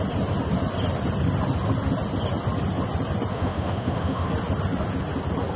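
Insect chorus from the trees: a steady, unbroken high-pitched drone.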